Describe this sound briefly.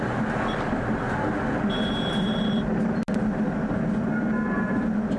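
Prague city tram running along street track, heard from inside: a steady rumble of motors and wheels on rail.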